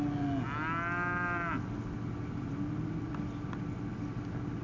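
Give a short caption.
Angus-cross beef cattle mooing and bawling in a herd, about half a dozen separate calls spread through, some overlapping one another. A steady low hum runs underneath.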